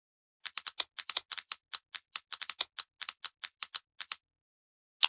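Typing on a computer keyboard: about two dozen quick keystrokes over roughly three and a half seconds, then a single keystroke about a second later.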